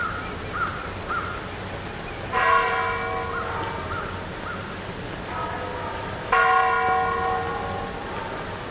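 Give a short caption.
A large bell tolling.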